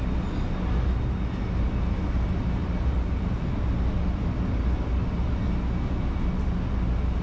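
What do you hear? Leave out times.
Cabin running noise of a 500 series Shinkansen.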